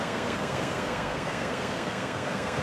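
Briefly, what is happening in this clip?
Sea surf breaking and washing over a rocky shoreline, a steady rush of water with no distinct single crashes.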